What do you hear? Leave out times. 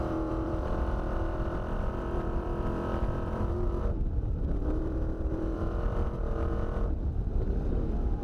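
Desert race car's engine at full throttle, heard from inside the cockpit. Its pitch climbs and drops back again and again as it shifts through the gears and lifts, over a constant low rumble from the car running on the dirt track.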